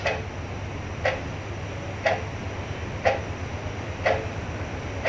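Clock ticking once a second: light, even ticks over a faint steady hum.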